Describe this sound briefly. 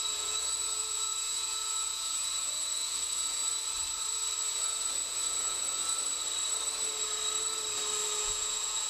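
E-flite Blade CP Pro electric collective-pitch RC helicopter spooling up from rest.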